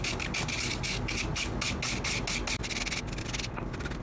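Paintbrush bristles swept in quick back-and-forth strokes across a circuit board, dusting it off: a scratchy brushing of about five strokes a second that thins out about three seconds in.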